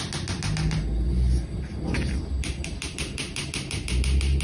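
Small plastic hand sieve clicking rapidly as it is shaken to dust powdered sugar, about six sharp clicks a second, with a break of about a second near the middle.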